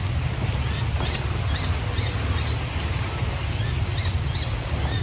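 Field ambience: a steady high-pitched insect drone, with short bird chirps at about two a second over it, and a low rumble underneath.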